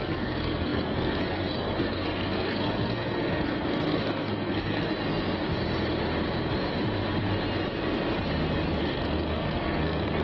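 Steady noise inside a stopped car's cabin: a low engine hum under an even rushing hiss, with no breaks or single events.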